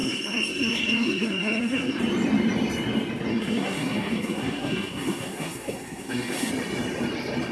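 LHB passenger coaches of a Rajdhani Express running past at speed: a steady rumble of wheels on rail, with thin high-pitched wheel squeal that is strongest at the start and fades about three seconds in.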